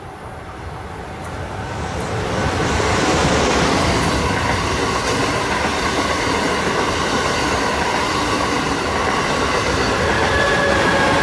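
Amtrak Acela Express high-speed electric trainset passing at speed: a rush of wheels on rail that builds as the train nears and holds steady while the coaches go by. It peaks near the end with a whine that drops in pitch as the rear power car passes.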